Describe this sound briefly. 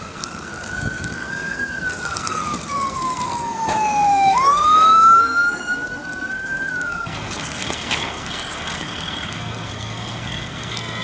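Emergency vehicle siren in a slow wail.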